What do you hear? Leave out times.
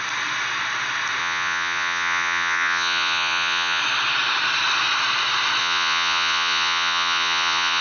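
FM radio kit's small loudspeaker hissing with static while tuned between stations.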